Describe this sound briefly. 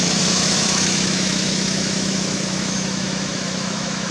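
A motor engine running steadily nearby, a loud, even low drone with no change in pitch.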